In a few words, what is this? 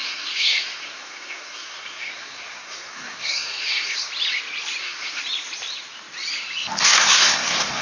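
bird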